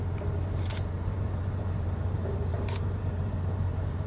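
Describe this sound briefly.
Steady low hum of a bulk carrier's machinery heard on deck.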